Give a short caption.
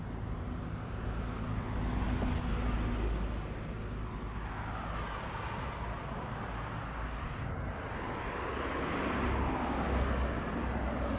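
Street traffic: cars and vans driving past one after another, each rising and fading as it goes by over a steady low engine hum.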